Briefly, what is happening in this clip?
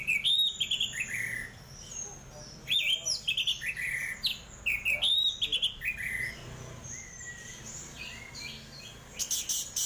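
Orange-headed thrush (anis merah) singing phrase after phrase of quick, chirping, downslurred notes with short pauses between them. The bird is half in breeding condition.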